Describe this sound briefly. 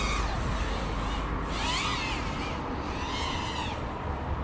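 FPV freestyle quadcopter's brushless motors and propellers whining, the pitch rising and falling with the throttle in about five swells over a low rumble.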